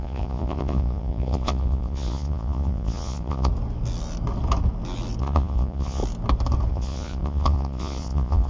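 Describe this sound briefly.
Windshield cut-out wire being cranked through the urethane adhesive with a ratcheting winder.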